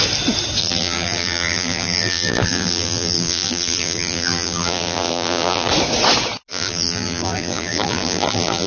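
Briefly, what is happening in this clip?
Steady high-pitched drone of insects outdoors, with faint scattered rustles and ticks from dry leaves as mahua flowers are picked up off the ground by hand.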